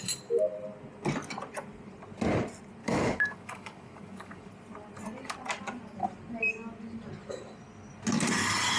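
Light clinks and taps of café work, two heavy thumps about two and two and a half seconds in, then near the end the La Marzocco Strada AV espresso machine's steam wand opens with a loud, steady hiss.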